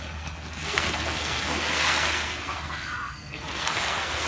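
Small waves washing in at the water's edge of a sand-and-gravel shore, the wash swelling and fading about every two and a half seconds, over a steady low hum.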